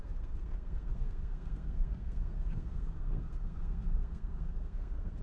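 Vehicle running and moving, a loud steady low rumble of engine and road noise.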